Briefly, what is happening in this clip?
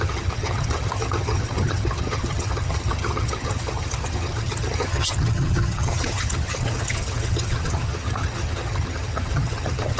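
Peruvian guinea pig eating hay.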